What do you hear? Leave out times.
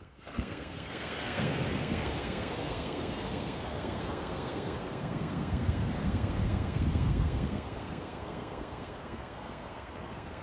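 Ocean surf breaking on a sandy beach.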